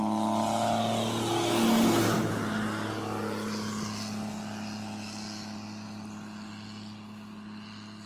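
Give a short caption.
Case IH Puma 180 tractor's six-cylinder diesel with a straight-pipe exhaust coming straight off the turbo, running with a steady note.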